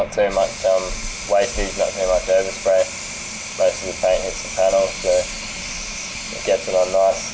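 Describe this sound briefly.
A man talking throughout, over a steady airy hiss.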